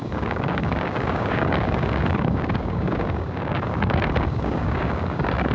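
Wind buffeting the microphone of a moving motorcycle, over the steady running of the Yamaha FZS FI V2's single-cylinder engine.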